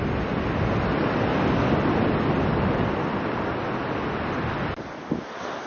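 Jet airliner on landing approach, its engines giving a steady roar that swells and eases. The roar cuts off abruptly about five seconds in, giving way to wind gusting on the microphone.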